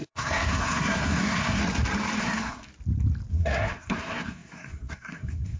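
A rush of liquid pouring and splashing into a large metal cooking pot, lasting about two and a half seconds, then a few low thumps.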